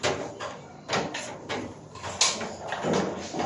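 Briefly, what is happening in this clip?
Insulated electrical wires being pulled and handled overhead: irregular rustles, scrapes and light knocks at uneven intervals.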